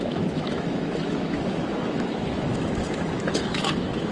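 Mountain stream flowing over rocks in a steady rush. A short cluster of sharp clicks or splashes comes about three and a half seconds in.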